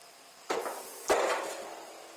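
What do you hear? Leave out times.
Boss straight-blade steel snowplow being lowered and dropping onto the ground.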